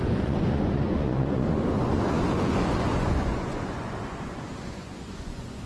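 Ocean surf breaking and washing up a sand beach, with wind rumbling on the microphone. The loud rumble eases about three seconds in, leaving a quieter steady wash of surf.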